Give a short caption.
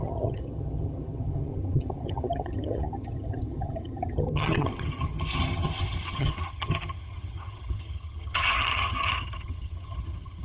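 Muffled underwater sound.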